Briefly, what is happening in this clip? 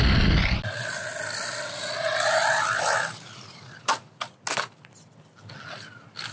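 DEERC 302E brushless RC truck running on concrete: the motor's electric whine rises as it speeds up, over a low rumble of tyres. After a break, a softer whine wavers and falls away.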